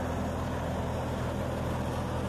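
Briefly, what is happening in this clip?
Diesel engines of a Sumitomo HA60C asphalt paver and a steel-drum road roller running steadily.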